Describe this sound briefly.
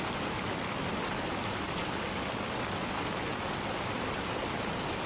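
Heavy rain falling steadily: a dense, even hiss of drops with scattered sharper drop ticks, unchanging throughout.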